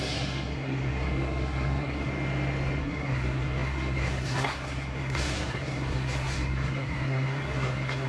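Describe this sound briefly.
Hydraulic excavator's diesel engine running steadily while its demolition attachment rips into a wooden building.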